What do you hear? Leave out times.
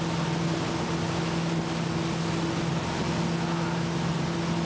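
Motorboat engine running steadily at speed while towing, over the rush of wind on the microphone and churning water.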